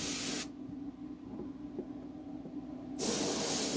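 Airbrush spraying in short bursts of hiss that start and stop sharply: one lasting under a second at the start, another beginning about three seconds in. A faint steady hum runs underneath.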